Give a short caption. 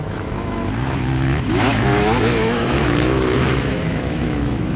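Motocross dirt bike engines running and revving, rising and falling in pitch.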